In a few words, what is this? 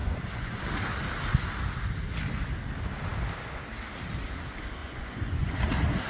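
ocean waves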